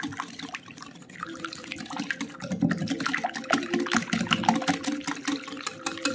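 A wire whisk beating cream of coconut in a glass mixing bowl, mixing its separated fat back in. It makes a rapid wet sloshing with quick ticks of the wires against the glass, and the pace picks up about one and a half seconds in.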